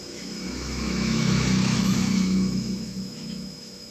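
A vehicle passing by: a faint low engine hum with a rushing sound that builds to a peak about two seconds in, then fades away.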